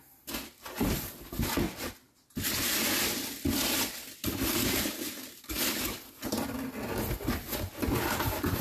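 Hand rummaging through polystyrene foam packing peanuts in a cardboard box: irregular rustling of the loose foam pieces, with a few short breaks.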